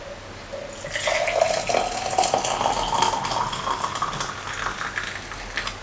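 Water poured from a glass electric kettle into a tall drinking glass, the pitch rising as the glass fills. A couple of sharp knocks come near the end.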